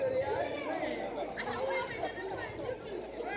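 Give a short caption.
Many people talking over one another: dinner-guest chatter echoing in a large hall.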